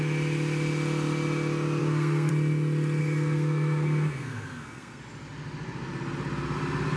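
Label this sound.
turboprop aircraft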